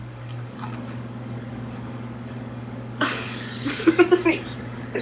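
Two boys breaking into stifled giggling and laughter about two and a half seconds in, in short bursts, over a steady low hum.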